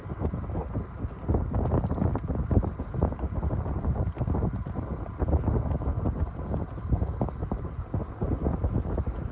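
Wind buffeting the microphone in a loud, uneven rumble, over the running noise of the vehicle carrying the camera along a dirt track.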